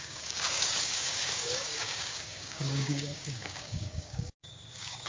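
Tall grass and reed leaves rustling and crackling as someone pushes through them, loudest about a second in. After a sudden cut near the end, a steady high-pitched insect drone takes over.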